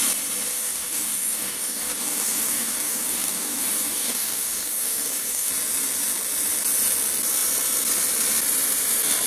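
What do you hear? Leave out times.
MIG welder arc burning on steel sheet metal, a steady hiss in long runs broken by abrupt cuts between clips.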